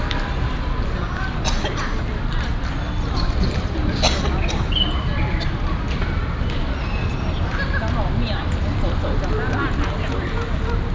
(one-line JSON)
{"title": "Taipei Confucius Temple, Taiwan - In the square", "date": "2017-04-09 17:28:00", "description": "In the square, Traffic sound, sound of birds", "latitude": "25.07", "longitude": "121.52", "altitude": "7", "timezone": "Asia/Taipei"}